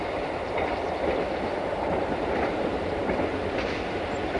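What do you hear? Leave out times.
Approaching train.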